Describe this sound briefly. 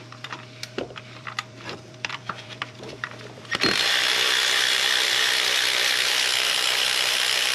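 Scattered clicks, clinks and scrapes of a socket and tools against the engine.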